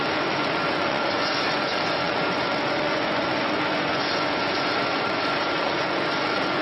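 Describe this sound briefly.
Vertical sawdust pellet mill running.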